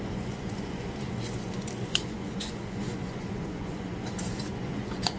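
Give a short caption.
A paper packet of instant chicken broth crinkling in the hand as its powder is shaken out, with a few sharp ticks, over a steady low hum.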